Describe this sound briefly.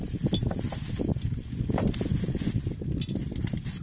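A knife slicing sausage over its plastic wrapping: crinkling plastic and scattered small clicks and ticks from the blade and handling.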